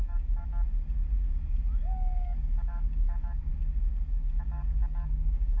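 Steady low rumble of a car driving, heard from inside the cabin. Clusters of short high beeps recur about every two seconds, and a brief rising whistle-like tone comes about one and a half seconds in.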